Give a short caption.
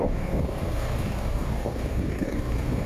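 MAN TGX 26.560 truck's straight-six diesel engine idling steadily, with wind buffeting the microphone.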